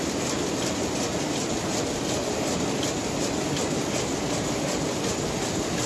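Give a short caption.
Rapier weaving looms running, a loud, steady, rapid mechanical clatter of repeating beats.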